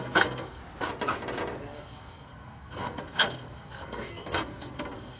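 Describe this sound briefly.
Used bandsaw blade being fitted onto a portable sawmill's blade wheels and tensioned by hand: five or so short bursts of metal scraping and rubbing, some starting with a sharp click.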